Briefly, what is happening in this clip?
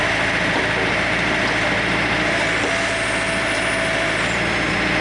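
John Deere 110 backhoe's diesel engine running steadily while the backhoe digs out a tree stump, with a steady whine over the engine note. The digging works a newly installed bucket curl cylinder.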